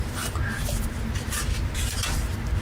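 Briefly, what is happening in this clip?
Pages of a paperback textbook being turned by hand, with faint paper rustling and a few soft flaps and clicks as each leaf goes over.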